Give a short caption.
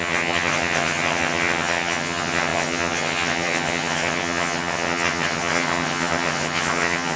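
Heavy rain falling steadily, a dense patter of drops on corrugated metal roofs.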